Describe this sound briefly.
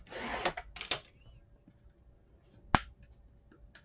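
Backing liner being peeled off strips of double-sided Scor-Tape on a paper-covered cardboard album spine: a series of short, faint papery rips and rustles.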